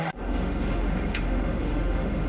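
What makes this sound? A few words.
boat engine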